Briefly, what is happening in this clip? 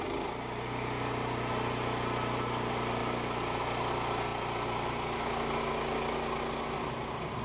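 Woodland Mills band sawmill's engine running steadily.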